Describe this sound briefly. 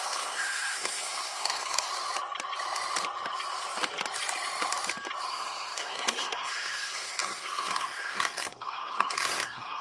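Huina RC dump truck's small electric motors whining and gears grinding as the tipper bed works and the truck drives, with short double beeps now and then.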